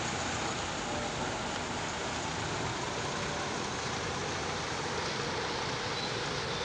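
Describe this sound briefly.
Heavy rain falling steadily onto a flooded road, an even hiss of water.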